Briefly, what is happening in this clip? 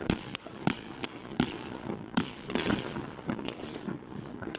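Many fireworks and firecrackers going off at once, a dense, constant crackle of bangs over a low rumble, with a few sharper, louder reports standing out above the rest.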